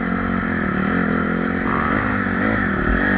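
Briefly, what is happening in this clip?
Honda CRF dirt bike's four-stroke single-cylinder engine running while riding, its pitch rising and falling with the throttle. A few short, sharp knocks or clatters stand out over it.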